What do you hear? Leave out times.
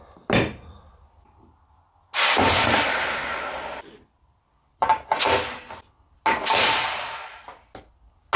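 Hot freshly cast zinc ingots dropped one at a time into a pot of water to quench. Each one lands with a sharp splash and hisses.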